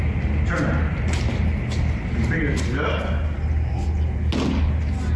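A baseball smacks into a catcher's mitt once, sharply, about four and a half seconds in, with a few softer knocks earlier. A steady low hum and brief faint voices run underneath.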